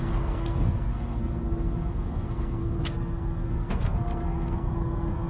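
A steady low machine hum with a held tone, with a few sharp clicks about three and four seconds in.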